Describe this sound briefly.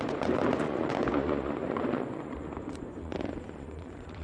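Aerial fireworks bursting in volleys of sharp bangs and crackles.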